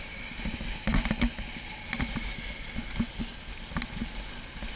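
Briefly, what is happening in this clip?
Bicycle rolling over cobblestones: irregular clicks and rattles from the bike and its mounted camera over a low road rumble.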